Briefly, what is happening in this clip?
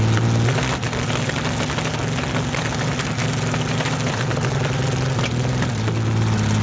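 Rolls-Royce Merlin V12 aero engine, as fitted to the Hawker Hurricane, running at low revs on a display stand.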